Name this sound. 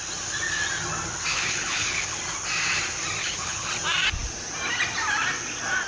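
macaw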